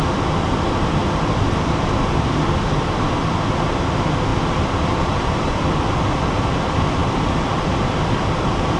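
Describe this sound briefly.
Steady low rumble inside an Airbus A320 cockpit as the airliner taxis on its engines at idle thrust.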